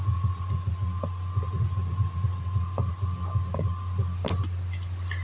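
Steady low hum with faint irregular low thumps and a few small clicks, one sharp click about four and a half seconds in.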